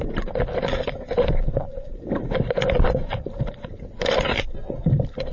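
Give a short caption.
Seawater sloshing and splashing against an action camera's underwater housing at the surface, broken by irregular knocks, clicks and scrapes as the camera is jostled.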